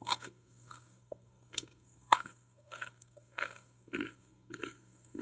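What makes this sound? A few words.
chewing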